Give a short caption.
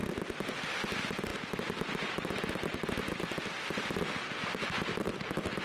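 Professional firework display.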